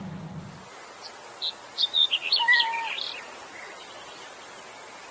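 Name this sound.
bird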